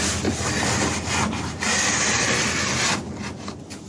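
A paper towel rubbed along a metal VW seat rail, wiping out old grease and grit, in two spells of rubbing with a short break between. The sound is faint and stops shortly before the end.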